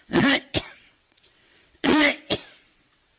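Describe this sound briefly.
A man coughing and clearing his throat.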